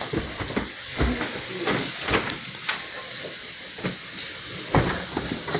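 A small child's footsteps on a wooden floor and the rustle of his jacket, with scattered irregular knocks and one heavier thump about five seconds in.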